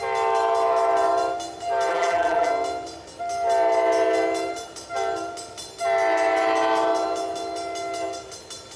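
Horn of an approaching NJ Transit ALP-46A electric locomotive sounding in a series of long blasts, with a short blast just before the last and longest one. The horn fades away near the end, leaving a faint hiss of rain.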